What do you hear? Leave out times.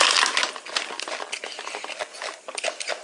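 Ice being bitten and crunched between the teeth close to the microphone: a run of sharp, irregular cracks and chewing crunches.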